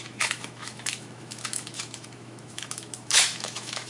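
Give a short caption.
A trading-card pack's plastic wrapper crinkling as it is handled and torn open.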